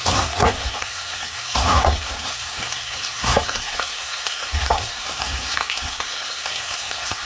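Kitchen knife chopping cabbage on a wooden cutting board, about six irregular chops, the loudest under a second in, over a steady sizzle of chopped cabbage frying in butter and olive oil in a pan.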